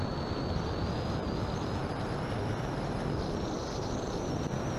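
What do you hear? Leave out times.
Onboard sound of an FPV model aircraft in flight: a high-pitched electric motor and propeller whine that rises and falls with the throttle, over steady wind rush on the camera's microphone.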